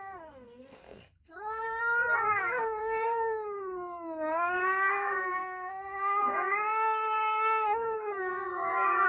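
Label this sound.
cat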